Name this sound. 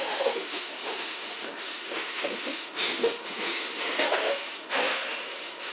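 air gun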